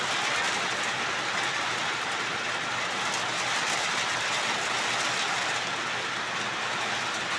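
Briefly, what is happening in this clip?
Heavy rain pouring steadily onto corrugated metal roofs and trees, a dense, even hiss.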